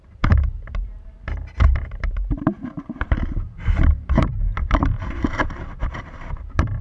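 Close, muffled knocks, clicks and scraping against a GoPro camera's housing, an irregular clatter that starts under half a second in and stops abruptly near the end.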